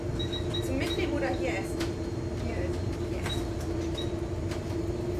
ICE Ffm - Cologne - Bistro
working conditions: ICE3 board bistro, people ordering. background soundscape of engine and various changing high freqiencies.
(zoom h2, builtin mics, 120°)